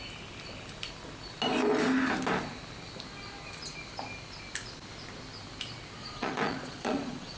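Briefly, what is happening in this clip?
Slotted steel spoon scraping and knocking against a nonstick pan while stirring semolina into boiling water to keep it from forming lumps. It comes in several short bursts.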